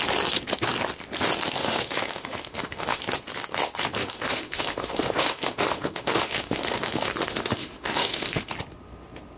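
Clear plastic packaging bag crinkling as it is handled, a busy crackle that stops a little before the end.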